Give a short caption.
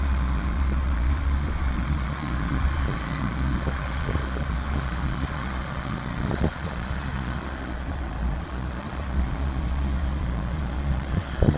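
Heavy diesel engines of tractors and a wheel loader working a grass silage clamp: a steady deep engine drone.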